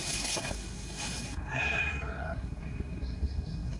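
A cat meows once, about one and a half seconds in: a single drawn-out call that falls slightly in pitch. Rustling comes before it.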